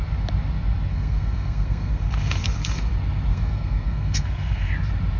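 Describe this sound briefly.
Steady low background rumble.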